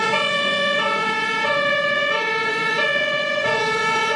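Two-tone siren of an airport fire truck (crash tender), alternating steadily between a high and a low tone, each held about two-thirds of a second.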